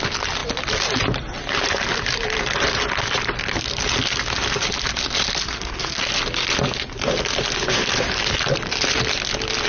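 Plastic packaging bag crinkling and rustling as it is handled and pulled apart in a cardboard box, with a sharp knock about six and a half seconds in.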